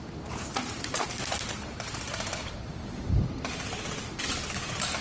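Airsoft gunfire: a few sharp clicking snaps about a second in, then a quicker run of clicks near the end. A single low thump comes in between.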